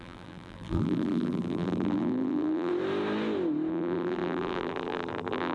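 BMW X6 M Competition's twin-turbo V8 launched at full throttle from a standstill about half a second in. The revs climb and drop back at two upshifts, near the middle and near the end, as the car accelerates away.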